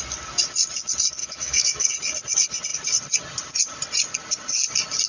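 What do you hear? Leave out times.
Fine sandpaper rubbing against the copper commutator of a Subaru starter motor's armature to clean its contacts.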